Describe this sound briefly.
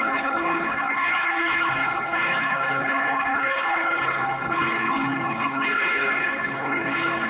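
Several large church bells ringing together in a continuous peal, their strikes overlapping and the tones hanging on between them.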